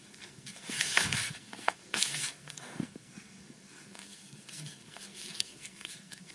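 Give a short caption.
Paper stickers and postal labels being handled and shuffled by hand.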